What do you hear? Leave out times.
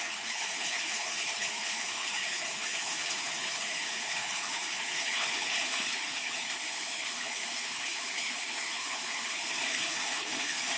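Band sawmill blade cutting through a sonokeling (Indonesian rosewood) log: a steady, dense sawing noise with a thin high whine from the running blade.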